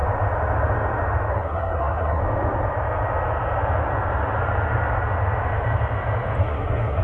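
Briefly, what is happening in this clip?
Boeing 737-800's two CFM56-7B turbofan engines at takeoff thrust on the takeoff roll and lift-off: a steady jet noise with a high fan whine.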